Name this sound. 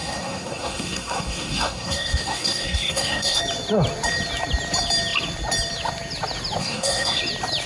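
animal bell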